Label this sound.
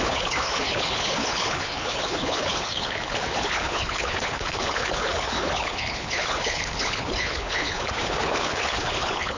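water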